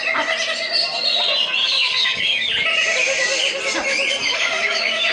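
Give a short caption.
Cucak ijo (greater green leafbird) singing a rapid, unbroken run of chirps, whistles and quick rising and falling notes.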